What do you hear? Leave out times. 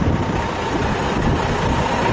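Steady rumble of highway traffic and heavy trucks passing close by on a bridge.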